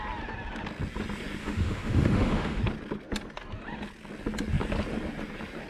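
Mountain bike climbing a dirt trail: tyres rolling over rough ground with scattered clicks and rattles from the bike. There is a low rumble about two seconds in, and a faint wavering whine near the start.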